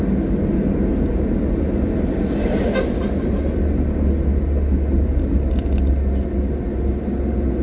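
Steady low engine and road rumble heard from inside a moving car's cabin as it drives along a paved road.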